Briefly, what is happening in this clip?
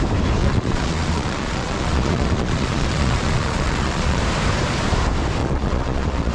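Water rushing and spraying around a four-person raft as it rides down a ProSlide Tornado 60 funnel water slide, with heavy wind noise on the ride camera's microphone; a loud, steady rush.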